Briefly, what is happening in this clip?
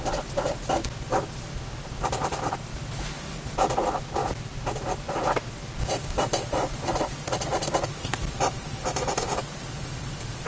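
Felt-tip marker writing on grid notebook paper: short scratchy pen strokes in quick clusters, letter by letter, with brief pauses between words.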